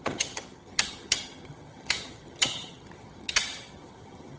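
Hard plastic clicks and knocks, about seven in three and a half seconds at an uneven pace, as the Ninja Creami's clear outer bowl is handled and twisted into its lock on the machine.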